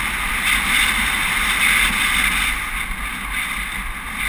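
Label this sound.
wind noise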